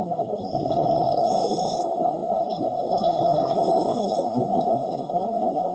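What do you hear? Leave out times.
Underwater ambience picked up by a submerged camera: a steady muffled rumble.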